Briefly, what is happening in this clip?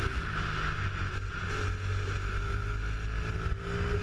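A 270cc go-kart engine heard onboard at racing speed, its revs repeatedly falling and rising again as the kart goes through the corners.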